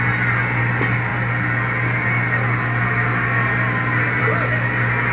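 Studio audience applause coming through a TV set's speaker, heard across a small room. A steady low hum runs under it throughout.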